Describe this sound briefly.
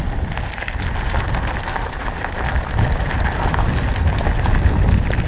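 Mountain bike riding fast down a dirt trail: wind on the microphone and tyres rumbling over the ground.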